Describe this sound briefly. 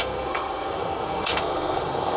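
Diesel railcar running along the track, a steady engine and rail noise that climbs slightly in pitch as it pulls.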